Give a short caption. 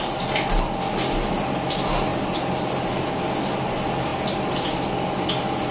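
Kitchen tap running as raw chicken is rinsed under it in the sink, the water splashing unevenly.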